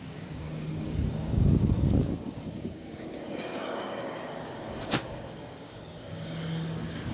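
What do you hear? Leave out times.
Crop-duster airplane flying low overhead.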